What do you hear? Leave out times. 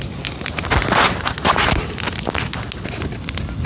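Campfire crackling: irregular sharp pops and clicks.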